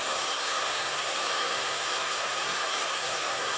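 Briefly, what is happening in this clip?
Handheld hair dryer running on medium fan, cool setting: a steady rush of air with a faint motor whine. It swells and eases several times as it is angled and moved.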